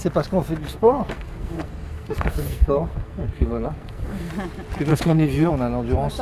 Quai de Rouen, Roubaix, France - Un couple de cyclistes
Interview d'un couple de cyclistes